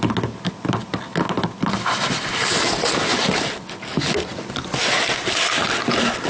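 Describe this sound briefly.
Corrugated cardboard being torn and picked apart by hand, close to the microphone: irregular crackling rips and scratchy tearing of its paper layers.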